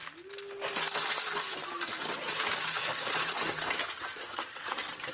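Broken ice cubes clattering and clinking as they are tipped into the gap between a stainless steel ice-cream tub and the rice thermos around it, packing it with ice.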